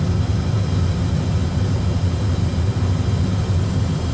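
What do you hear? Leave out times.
Steady low rumble with a hiss over it: the background cockpit noise of an Airbus A320 flight simulator during descent.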